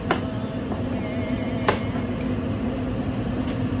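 A kitchen knife cuts through a tomato and strikes a plastic cutting board: two sharp knocks about a second and a half apart, with a few lighter taps, over a steady hum.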